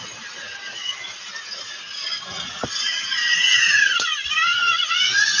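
Battery-powered toy train's motor and gears whining with a high squeal that wavers up and down in pitch and grows louder from about three seconds in, with a sharp click about four seconds in.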